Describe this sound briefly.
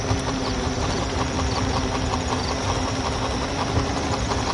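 Halo Rover hoverboard's electric hub motors humming steadily as it rolls over a concrete path, with a rough rumble from the wheels on the pavement.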